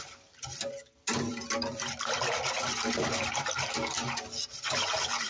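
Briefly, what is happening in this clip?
Wire whisk beating a thick flour-and-water soup base in a stainless steel pot, its wires scraping and ticking against the pot as it breaks up lumps.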